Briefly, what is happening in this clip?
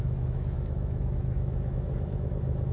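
An engine running steadily nearby: a low, even drone that does not change, with a few faint ticks over it.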